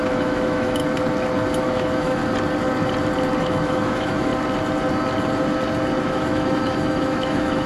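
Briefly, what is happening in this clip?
Electric stand mixer running steadily on low with an even motor hum, its beaters churning thin cake batter while dry ingredients are spooned in. A few faint clicks sound over the hum.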